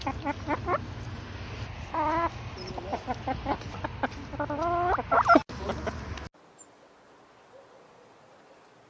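Domestic hens clucking: a run of short clucks mixed with a few longer, drawn-out calls. The clucking cuts off abruptly about two-thirds of the way through, leaving only a faint background.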